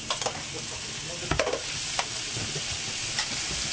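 Cabbage and other vegetables sizzling as they are stir-fried in a steel pan, the sizzle slowly growing louder. A few sharp clinks of the cooking utensil against the pan.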